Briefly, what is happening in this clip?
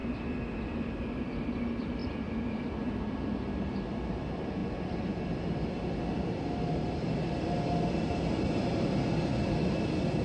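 Electric double-deck regional train at a station platform.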